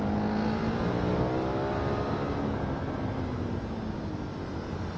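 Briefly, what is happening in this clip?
Sport motorcycle engine at racing speed, heard from on board: the engine note repeatedly climbs in pitch under hard acceleration and drops back at each gear change or on braking for corners, over a steady rush of wind.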